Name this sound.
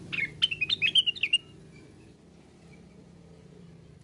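bulbul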